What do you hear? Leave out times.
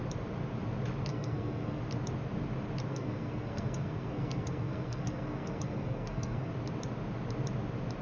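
Steady low hum overlaid with sharp, high-pitched clicks that start out sparse and gradually speed up into a fast, even ticking.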